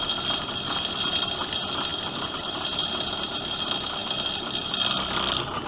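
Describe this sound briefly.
Bench drill press running, its bit working into the old bush in a Land Rover leaf-spring eye.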